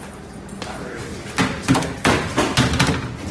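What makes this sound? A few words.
knocking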